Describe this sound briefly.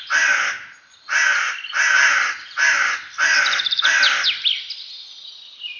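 High chirping and trilling calls.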